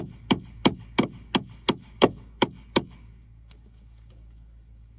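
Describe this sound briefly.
Hammer tapping a fastener into a wooden deck board to tack down drip tubing.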